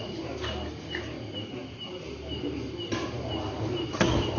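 Badminton rackets smacking the shuttlecock during a doubles rally: a sharp hit about three seconds in and another louder cluster near the end. A high chirp repeats steadily in the background over a low hum.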